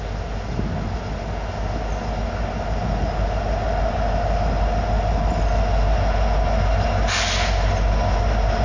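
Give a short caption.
Slow freight train passing, led by EMD SD70M-2 and SD60F diesel locomotives.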